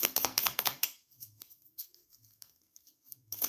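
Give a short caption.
A deck of tarot cards being shuffled by hand: a fast patter of clicks as the cards flick against each other.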